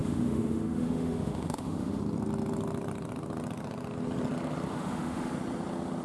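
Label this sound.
engine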